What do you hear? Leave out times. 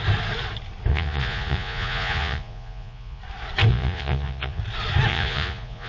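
Axial scale RC rock crawler driving over creek rocks.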